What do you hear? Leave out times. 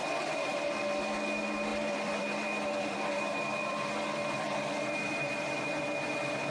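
Steady whirring hum of a belt-type optical color sorter for green coffee beans running, several steady tones over an even mechanical whir.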